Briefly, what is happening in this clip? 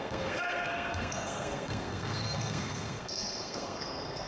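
Basketball game on a hardwood court in a large echoing hall: the ball bouncing, sneakers squeaking in short high chirps, and players calling out.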